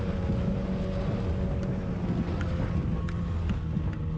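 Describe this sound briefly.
Racing speedboat's engine running steadily, heard onboard with wind on the microphone and the hull running over the water.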